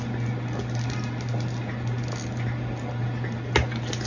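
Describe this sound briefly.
A person drinking carbonated soda from a plastic bottle: quiet swallowing over a steady low hum.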